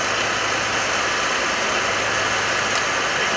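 Steady low engine hum, typical of a fire engine's pump running, under a constant hiss from the hose jets and the burning roof, with one sharp crack about two and a half seconds in.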